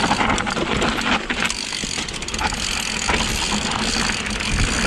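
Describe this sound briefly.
Giant XTC mountain bike rolling down a steep dirt trail: tyre noise and rumble over the ground, with the frame and drivetrain rattling in bunches of sharp clicks. The rear freehub ticks while the rider coasts.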